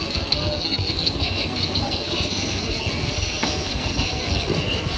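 Busy harbour ambience: a steady low engine hum under many high birds chirping.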